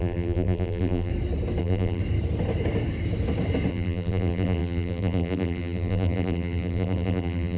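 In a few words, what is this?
freight train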